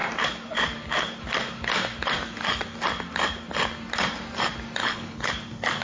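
Hand pepper mill being twisted, grinding peppercorns: an even run of clicks, about three a second.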